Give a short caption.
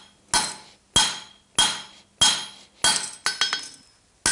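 Hand hammer striking red-hot mild steel bar on the anvil over a kiss-block guide, drawing out a tong jaw to thickness.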